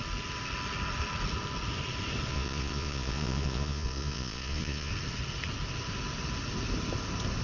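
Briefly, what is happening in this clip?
Mountain bike riding a trail: wind buffets the action camera's microphone and the tyres rumble over the ground, with a faint steady whine above it and a few louder knocks.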